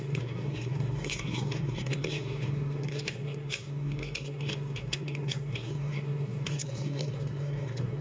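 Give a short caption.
Hands handling the AirTag's cardboard box and paper inserts.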